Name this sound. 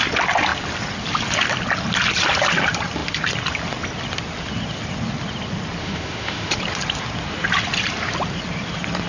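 wading splashes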